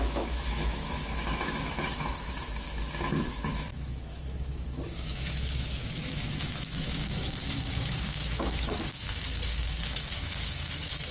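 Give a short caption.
Rava-coated kallur fish steaks shallow-frying in hot oil in a non-stick pan, sizzling steadily.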